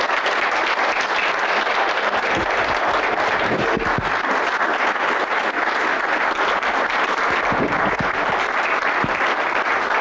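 Audience applauding, many people clapping at a steady level, fading out quickly near the end.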